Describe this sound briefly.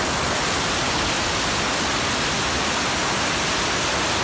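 Electric arc welding.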